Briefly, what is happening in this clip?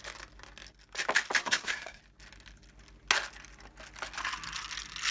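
Small plastic containers being handled and plastic pearl beads and sequins poured out of them onto slime in a glass tray: a string of short rustling, rattling bursts with quiet gaps between, over a faint steady hum.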